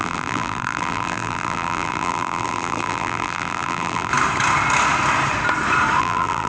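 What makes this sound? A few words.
ATV engine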